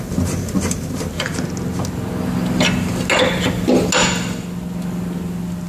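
Small clicks, knocks and rubbing of hands working Twist-Lok AN hose fittings at a fuel pressure regulator, with a few sharper clacks between about two and a half and four seconds in, over a faint steady hum.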